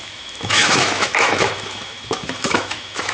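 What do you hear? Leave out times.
Plastic wrapping on a 2021 Panini Select Baseball card box is torn and crinkled as the box is opened and its packs are taken out.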